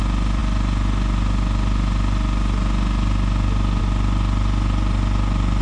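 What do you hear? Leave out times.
A small sailboat's motor running steadily while motoring.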